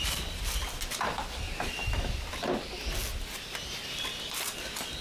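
Holden Commodore's plastic front grille being pulled free of the car's nose: several sharp clicks and knocks of its retaining clips letting go and plastic knocking against plastic, the loudest about halfway through.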